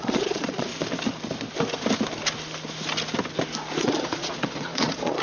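Domestic pigeons cooing throughout, over scattered knocks and clicks from a wooden pigeon crate being handled as a bird is taken out. The sharpest click comes a little after four and a half seconds in.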